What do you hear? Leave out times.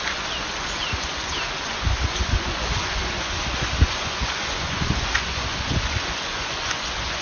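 A shallow mountain stream flowing steadily over rocks.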